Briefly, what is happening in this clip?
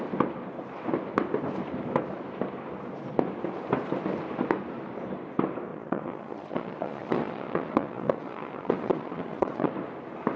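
Many distant fireworks going off across a city at once: a constant rumble of bangs and crackling pops.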